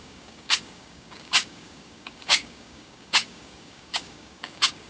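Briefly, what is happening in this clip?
Paintbrush strokes on a stretched canvas.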